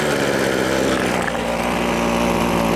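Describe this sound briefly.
Ryobi two-stroke strimmer engine running, revved up and dropped back several times.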